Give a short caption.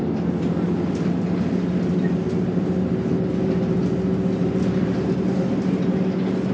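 Cabin sound of a MAN 17.223 diesel bus cruising at steady speed: a constant low engine drone with tyre and road noise.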